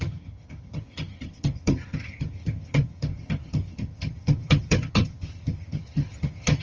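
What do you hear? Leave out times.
Hands patting and slapping a ball of bread dough flat on a round board.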